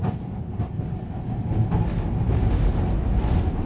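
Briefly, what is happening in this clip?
Nagasaki Electric Tramway streetcar running between stops, heard from inside the car.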